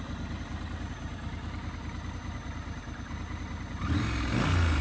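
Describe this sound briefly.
2019 Triumph Scrambler 1200 XE's 1200 cc parallel-twin engine idling steadily.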